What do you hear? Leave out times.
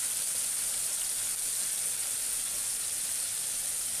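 Coated loitta (Bombay duck) fish pieces sizzling loudly in hot oil in a wok.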